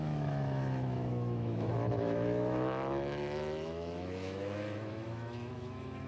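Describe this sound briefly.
MotoGP racing motorcycles' four-cylinder engines passing at high revs, one after another. The engine note falls and rises as each bike goes by and shifts gear.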